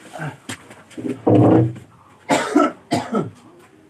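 A person coughing three times: one loud cough about one and a half seconds in, then two shorter ones.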